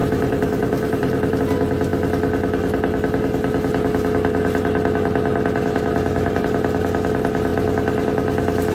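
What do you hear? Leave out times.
A shrimp trawler's engine and deck machinery running steadily: a constant mechanical drone with a strong, even hum.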